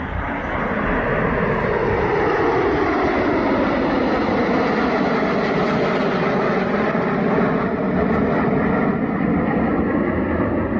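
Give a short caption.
Jet noise from a formation of six MiG-29 fighters flying overhead.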